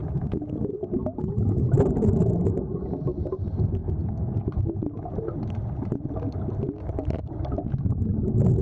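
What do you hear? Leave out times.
Scuba diver's breathing heard through the water.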